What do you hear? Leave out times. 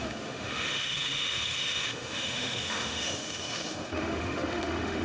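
Drill press drilling holes in cast donkey-pump body parts: the machine runs steadily, with several separate stretches of high-pitched scraping as the bit cuts into the metal.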